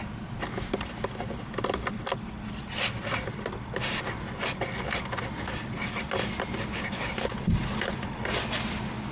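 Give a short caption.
Irregular small clicks, taps and scrapes of hands and a screwdriver working on a plastic car instrument cluster and its dashboard housing, as its Torx screw is undone and the cluster is worked loose.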